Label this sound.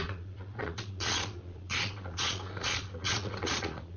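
ratchet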